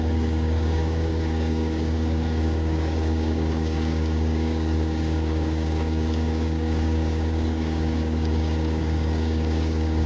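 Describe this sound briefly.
Fishing boat's engine running steadily under way, a loud low hum with several steady tones and water rushing past the hull.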